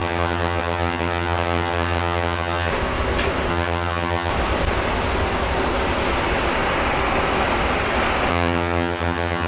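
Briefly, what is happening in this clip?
Steady machine-shop background noise: a low rumble and hum of running machinery, with a faint high tone that comes and goes and a few light clicks.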